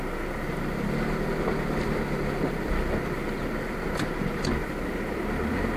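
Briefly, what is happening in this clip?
Car engine idling, heard from inside the cabin.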